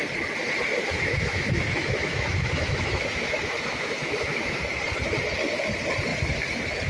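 A mountain creek rushing steadily, with uneven low thuds of footsteps over the forest floor.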